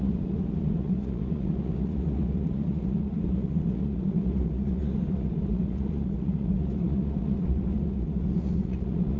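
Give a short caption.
Airbus A320 cabin noise while taxiing after landing: the engines' steady rumble with a constant low hum.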